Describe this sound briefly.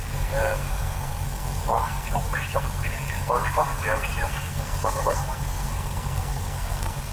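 Muffled, indistinct voices in the background over a steady low hum.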